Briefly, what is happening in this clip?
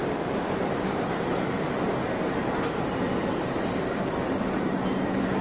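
NYC Subway R62A cars of a 1 train moving through the station, a loud steady rumble of wheels on rail.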